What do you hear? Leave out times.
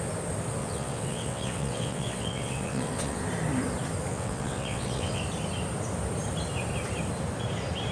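A steady, high-pitched insect drone with scattered short bird chirps over an even background hum of outdoor noise.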